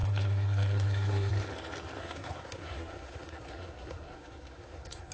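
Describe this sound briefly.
A steady low hum.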